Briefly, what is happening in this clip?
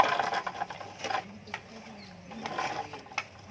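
Plastic wheels of a pedal-driven ride-on toy tractor and its trailer rattling and clicking irregularly as they roll over a brick path.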